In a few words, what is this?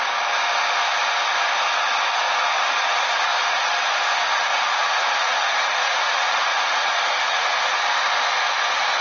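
heat gun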